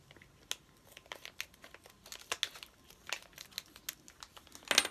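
Clear plastic packaging crinkling as it is handled and cut open with scissors: scattered faint crackles and clicks, with one louder crunch near the end.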